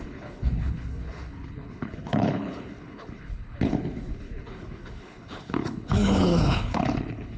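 Padel rally: a ball struck back and forth with rackets, sharp pops about every one to two seconds. A player's loud shout comes about six seconds in, with some voices near the end.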